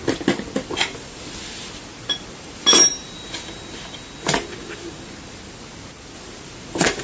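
Scattered clicks and knocks of metal parts as a hub motor wheel is worked into an electric scooter's front fork. The loudest comes about three seconds in and rings briefly, with smaller knocks about a second and a half later and again near the end.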